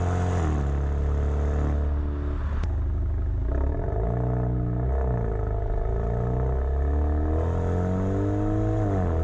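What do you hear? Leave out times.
Exhaust of a 2019 Alfa Romeo Giulia Ti's 2.0-litre turbocharged four-cylinder with the muffler removed and the resonator kept, heard at the tailpipe while driving.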